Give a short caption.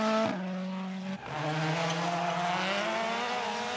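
Ford Puma Hybrid Rally1 rally cars' turbocharged four-cylinder engines at full throttle on a stage.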